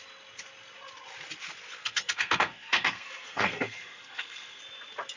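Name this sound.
knocking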